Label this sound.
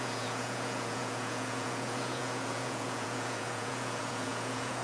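hum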